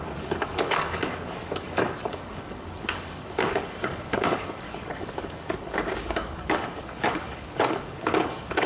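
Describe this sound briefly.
A ratchet wrench clicking in short strokes with metal clinks as a small bolt is tightened by hand.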